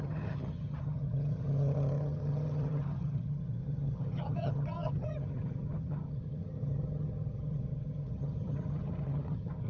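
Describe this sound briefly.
Onboard sound of a Yamaha MT-03 motorcycle being ridden through traffic: the engine runs steadily under load with wind rushing over the microphone.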